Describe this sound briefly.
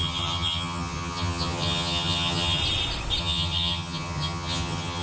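Sharp metal clanks and knocks from motorcycle crankshaft parts being struck and handled on a steel bench.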